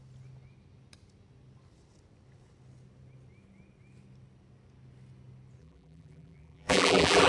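A quiet stretch with a faint low hum and a few faint chirps, broken about six and a half seconds in by a sudden, very loud blast as 20 pounds of Tannerite detonates. A second sharp crack follows a fraction of a second later, and a rumble keeps rolling away after it.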